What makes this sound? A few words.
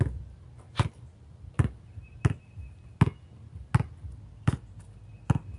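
basketball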